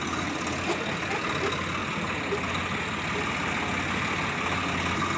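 Swaraj 855 FE tractor's three-cylinder diesel engine running steadily as the tractor drives along, heard from the driver's seat.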